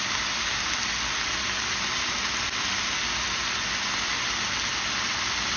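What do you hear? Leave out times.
Corn kernels sizzling steadily in a very hot frying pan, the butter dropped in melting at once, with a few faint taps of the spatula.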